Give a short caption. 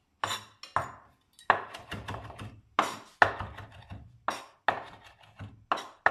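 Chef's knife finely mincing fresh parsley on a wooden cutting board.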